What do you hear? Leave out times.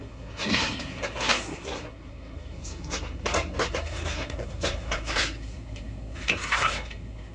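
Hard plastic clicking, tapping and rustling as a yellow plastic boiler control-board housing is handled and worked by hand, a string of short sharp clicks over a steady low hum.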